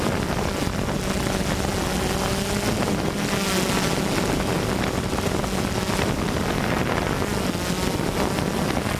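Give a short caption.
DJI Phantom 2 quadcopter's electric motors and propellers whirring, heard from the camera on the drone itself.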